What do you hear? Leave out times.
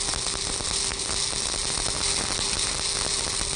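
Stick-welding (SMAW) arc of a 1/8-inch 7018 electrode at about 135 amps laying a weaving fill pass on half-inch steel plate.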